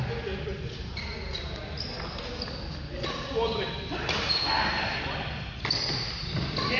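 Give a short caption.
Doubles badminton play: sharp racket strikes on the shuttlecock and short high squeaks of court shoes on the floor, echoing in a large hall, with voices in the background.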